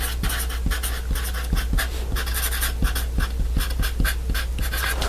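Sharpie fine-point permanent marker writing on paper: the felt tip scratching across the sheet in many short strokes as a word is lettered out.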